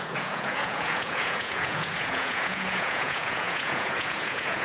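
Large live audience applauding steadily.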